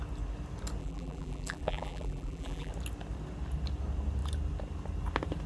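A person chewing and biting a small snack, with scattered short crunches and clicks.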